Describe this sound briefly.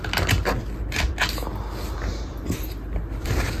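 A border collie puppy and a cockapoo play-wrestling on a quilted bed.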